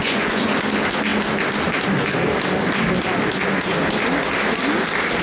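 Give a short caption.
Crowd applauding steadily, a dense patter of many hands clapping without a break.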